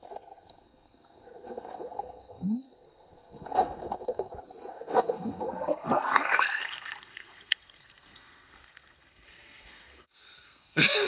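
Water splashing and gurgling in a hole in the ice as a walleye is lowered back in and kicks away, under a man's wordless voice rising and falling in pitch. A man starts talking near the end.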